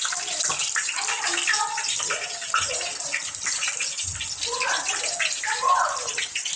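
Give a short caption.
Chopped onions frying in hot mustard oil with whole spices in a steel pot: a steady sizzle with many small crackles.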